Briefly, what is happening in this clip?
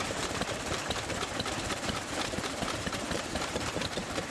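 Several vintage stationary engines running together, with a hopper-cooled Lister stationary engine close by: a steady, fast clatter of overlapping firing strokes at an even level.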